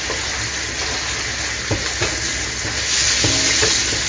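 Chicken pieces sizzling as they fry in butter and oil in a pan, a steady hiss that grows a little louder about three seconds in. Near the end a wooden spoon stirs the chicken, with a few light knocks against the pan.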